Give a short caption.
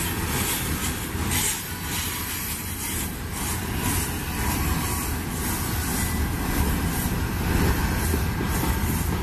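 Freight train's tank cars and covered hopper cars rolling past.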